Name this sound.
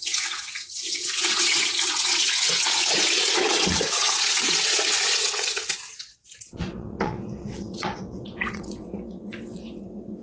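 pouring liquid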